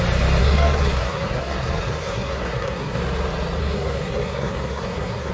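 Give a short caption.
Dodge SUV's engine running at low speed as the vehicle pulls away.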